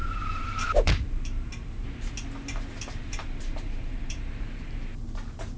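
Buttons being pressed on an electric heat-treating oven's controller: a short steady beep, a thump about a second in, then scattered sharp clicks over a low steady hum.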